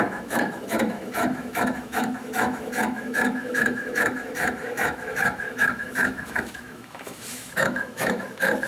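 Metal fabric shears snipping through two layers of fabric laid on a table, a steady run of cuts about three a second. The cutting pauses for about a second some six and a half seconds in, then resumes.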